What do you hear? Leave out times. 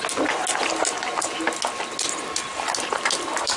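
Snow crunching and crackling.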